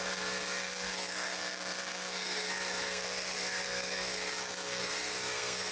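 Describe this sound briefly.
Corded electric dog-grooming clipper running with a steady hum while it trims a small dog's coat.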